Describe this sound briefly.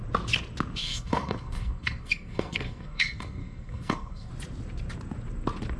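Tennis rally on an outdoor hard court: sharp knocks of racket strings hitting the ball and the ball bouncing, mixed with short squeaks of tennis shoes on the court surface.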